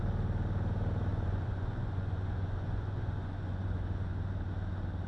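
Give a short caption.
Yamaha Roadliner's big air-cooled V-twin running steadily under way, with a constant rush of wind noise.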